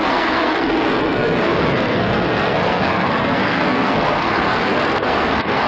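Fighter jet engines: a loud, steady rushing noise that overloads the recording, with two brief dropouts near the end.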